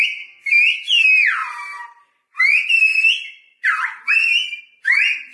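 Silbo Gomero whistled speech: a person whistling a string of short phrases whose pitch glides up and down, broken by brief pauses.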